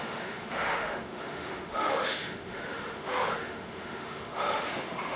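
A man breathing hard and unevenly, about one sharp breath a second.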